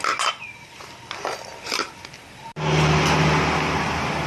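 A few light clicks of a metal spoon against a plastic bowl. About two and a half seconds in, a motor vehicle engine starts to be heard running steadily with a low hum and carries on to the end.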